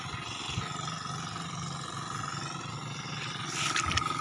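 Small single-cylinder engine of a kuliglig hand tractor running steadily, a low even drone with a faint steady whine above it. A few light clicks come near the end.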